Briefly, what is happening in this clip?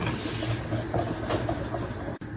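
Wire whisk stirring thick chocolate cake batter in a bowl: faint, irregular scraping and light clicks against the bowl.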